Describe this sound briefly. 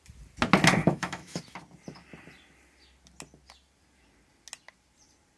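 Handling knocks and rubbing of a plastic radiator grille on a wooden workbench.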